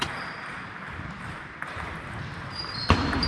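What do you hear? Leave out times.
Table tennis ball clicking off bats and the table in short, irregular taps.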